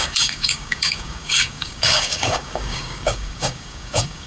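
Coloured pencil, a Faber-Castell Polychromos, scratching faintly on paper in short, irregular strokes.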